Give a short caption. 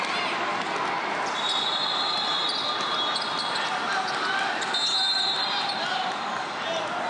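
A basketball dribbled and players' shoes on a tiled sport court, echoing in a large hall full of people.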